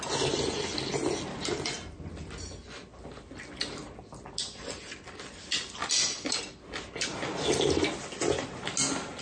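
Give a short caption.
Metal spoons clinking and scraping against ceramic bowls of porridge as two people eat, with scattered sharp clinks throughout.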